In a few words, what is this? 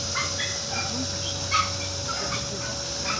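dog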